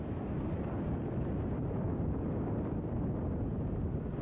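MBB Bo 105 twin-turbine helicopter flying past low overhead, its rotor and engines making a loud, steady rumble, mixed with wind buffeting the microphone.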